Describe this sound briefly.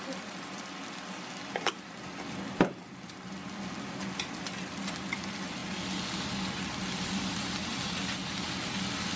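Sauce-coated pollack skin frying in perilla oil in a nonstick pan.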